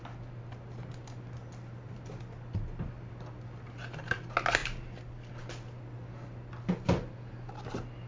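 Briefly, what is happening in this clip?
Topps Formula 1 trading cards being handled and sorted: scattered short clicks, slides and rustles of card stock.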